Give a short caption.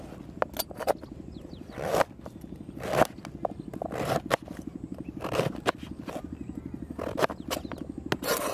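Kitchen knife cutting firm peeled guava on a plastic cutting board.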